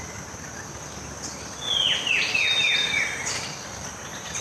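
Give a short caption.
Birds chirping, with repeated short high notes and quick falling whistles, over a steady high buzz of insects.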